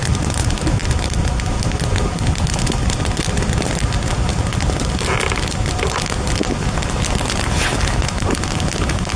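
Low rumble of wind on the microphone with many small irregular crackling clicks scattered throughout.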